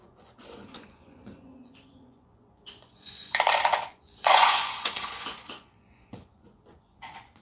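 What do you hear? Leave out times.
Dried seeds poured from a glass bowl into a plastic cup, rattling.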